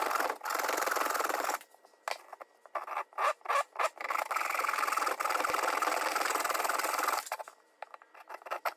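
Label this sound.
hand saw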